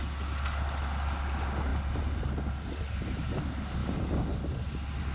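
John Deere 7610 tractor's six-cylinder diesel engine running with a steady low drone.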